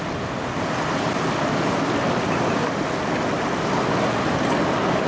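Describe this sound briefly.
Steady rushing noise of wind buffeting the microphone and choppy water, with no distinct engine tone.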